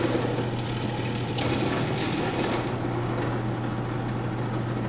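Benchtop drill press running at full speed, its motor giving a steady hum, while the bit cuts into a clamped block of wood for roughly the first three seconds; then the cutting noise eases and the motor runs on.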